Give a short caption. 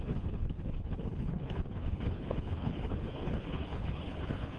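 Wind buffeting the microphone of a motorcycle-mounted action camera while riding, a steady loud rumble with the motorcycle's engine running underneath.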